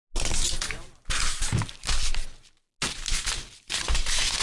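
Handling noise of card packaging: rustling and crinkling in four bursts about a second long, starting a little under half a second in.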